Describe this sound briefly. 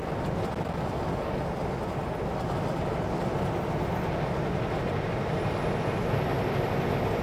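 Kenworth W900L semi truck driving at highway speed.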